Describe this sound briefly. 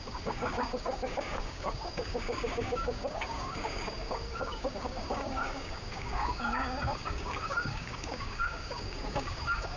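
Chickens clucking, with runs of quick repeated clucks.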